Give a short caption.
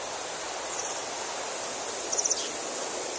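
Steady rush of flowing river water, with faint, short, high chirps a few times.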